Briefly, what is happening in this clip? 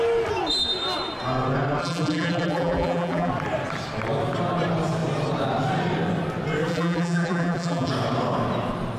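Basketball bouncing on a hardwood arena floor during a wheelchair basketball free throw.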